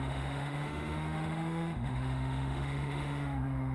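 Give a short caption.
Pit bike's single-cylinder engine pulling hard under load, heard from the bike itself.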